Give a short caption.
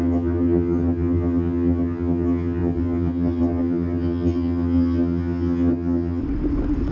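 Steady wind rush and low rumble on the microphone of a camera carried on a moving bicycle, with a constant low hum underneath.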